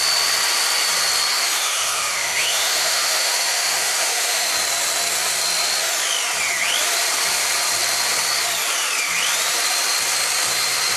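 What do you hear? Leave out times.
A Toshiba corded electric chainsaw starts up and cuts through bushes and woody stems with a high motor whine.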